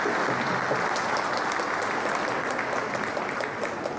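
A crowd applauding, with many individual claps, dying down near the end.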